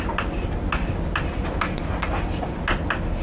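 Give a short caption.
Chalk writing on a chalkboard: faint scratching broken by short, sharp taps as each stroke starts.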